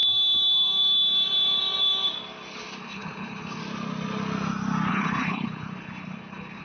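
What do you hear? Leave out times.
A short sharp click.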